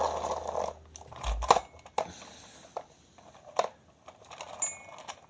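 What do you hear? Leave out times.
Plastic toy motorcycle handled and pushed on a hard floor.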